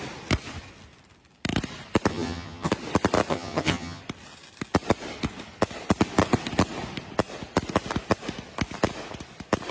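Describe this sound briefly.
Consumer aerial fireworks (multi-shot cakes) firing in a finale: volleys of sharp launches and bursts with crackle.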